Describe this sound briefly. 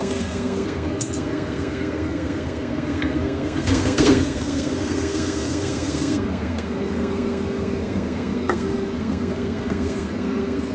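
Steady hum of a small motor running.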